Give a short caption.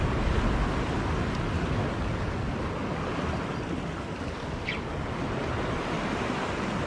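Sea surf breaking and washing over the boulders of a rock jetty, a steady rush of water.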